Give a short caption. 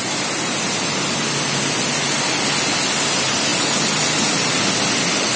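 Heavy rain falling steadily on a city street, a constant even hiss of water.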